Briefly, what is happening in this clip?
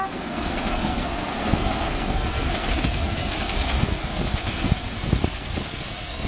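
Narrow-gauge passenger train going by.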